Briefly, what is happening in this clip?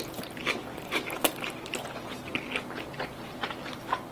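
A person chewing a mouthful of homemade pizza close to the microphone, with irregular small crunches and clicks.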